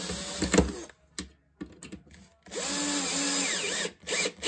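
Cordless drill-driver on its lowest speed and screw setting, driving screws through a metal shelf bracket into compacted-sawdust board. The motor whirs in two short runs with a pause between, the first rising in pitch as it starts, then a few short bursts near the end.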